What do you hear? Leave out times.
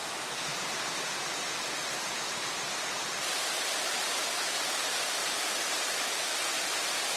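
Waterfalls pouring over rock ledges into pools.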